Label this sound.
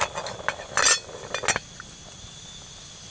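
pot lid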